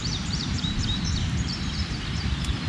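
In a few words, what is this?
bird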